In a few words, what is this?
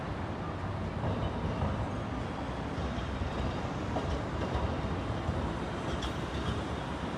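tram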